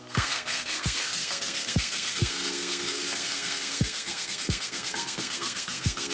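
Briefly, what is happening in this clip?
Hand-sanding with 220-grit sandpaper over a cured epoxy patch on a bathtub: quick, even back-and-forth rubbing strokes that level the epoxy and take off its high spots.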